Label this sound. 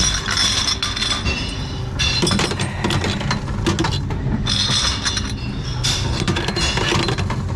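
glass bottles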